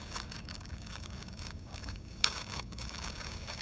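Plastic bubble wrap crinkling faintly and irregularly as it is handled, with one sharper click about two and a half seconds in.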